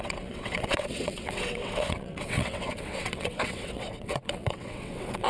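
Handling noise from a loose chest-mount camera mount being fiddled with: irregular clicks, knocks and scraping against the camera, the loudest knock a little over four seconds in.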